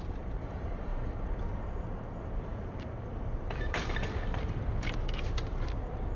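BMX bike ridden on brick paving: a steady low rumble, with a few sharp clicks and knocks from the bike. The loudest knock comes about four seconds in, and a cluster of smaller ones follows about a second later.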